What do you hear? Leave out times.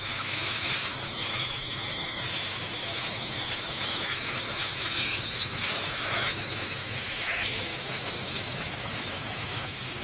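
Steady high hiss of steam jetting from the hand-held nozzle of a Scarpavapor steam-cleaning machine, held against a leather jacket, running without a break.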